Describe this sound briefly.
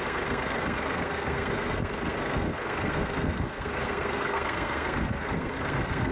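Heavy diesel machinery of a sugar-beet cleaner-loader and the lorry it is filling, running steadily while beets are loaded, with irregular clatter mixed in.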